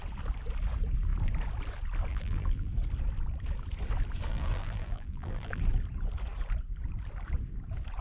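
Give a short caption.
Wind rumbling and buffeting on the microphone, with water splashing and sloshing throughout.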